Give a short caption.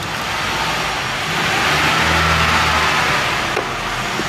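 Workshop noise.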